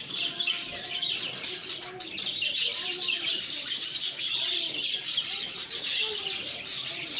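Budgerigars chattering and warbling: a continuous dense twittering with short warbled notes mixed in.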